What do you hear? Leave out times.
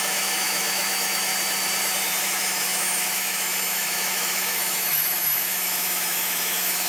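DeWalt DWE7485 table saw running steadily, its blade teeth set just above the table taking a shallow cove cut as a pine block is slid slowly across it at an angle.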